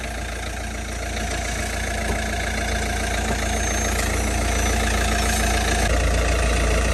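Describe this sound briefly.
A car engine idling with a steady low rumble while its tyre rolls over plastic toys on brick paving.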